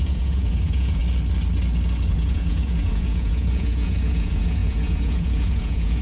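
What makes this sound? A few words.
engine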